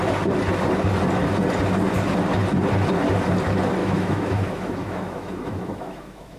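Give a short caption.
Beko WMY 71483 LMB2 front-loading washing machine tumbling a wash load: the inverter motor hums as the drum turns, with wet laundry and water sloshing and falling inside.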